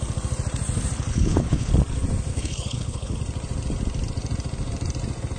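A steady, loud low rumble with a fast pulse, with a few stronger low bumps about one and a half seconds in.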